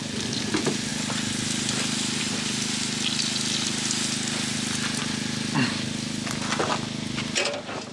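Beef roast sizzling on the grate of a portable gas grill, over a steady low hum. A few light clicks and knocks come through, and near the end the sizzle drops as tongs reach in for the roast.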